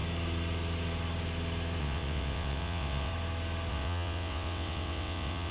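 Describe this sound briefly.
Piston engine and propeller of a single-engine light airplane running steadily in flight, heard inside the cockpit: a deep, even hum with a stack of steady higher tones above it.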